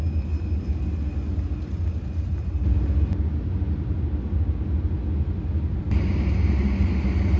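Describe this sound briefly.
Steady low rumble of a moving vehicle.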